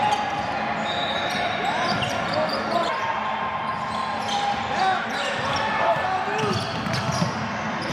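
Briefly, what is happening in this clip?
Live basketball game sound in a large gym: a basketball bouncing on the hardwood court under a steady hubbub of players' and spectators' voices echoing in the hall.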